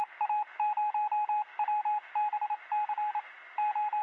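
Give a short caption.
Morse-code-style beeping, as heard over a radio: a single mid-pitched tone keyed on and off in short and long beeps over a thin hiss.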